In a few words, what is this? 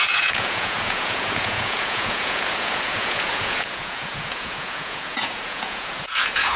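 coffee grinder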